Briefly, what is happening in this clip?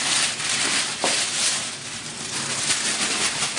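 Aluminium foil being pulled off a roasting pan and crumpled up: continuous crinkling and crackling with many sharp crackles.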